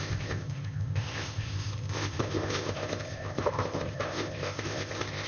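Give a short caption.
Foil snack bags crinkling and rustling with small irregular clicks as they are pushed into a snack vending machine's spiral coil, over a steady low hum.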